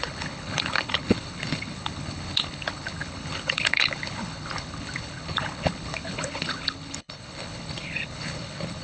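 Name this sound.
water splashing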